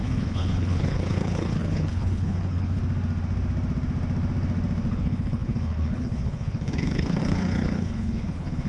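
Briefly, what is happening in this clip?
Busy city traffic at close range: lorry and car engines running, loud and steady.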